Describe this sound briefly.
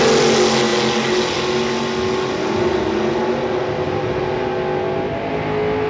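Two drag-racing cars launching off the starting line at full throttle and running down the strip.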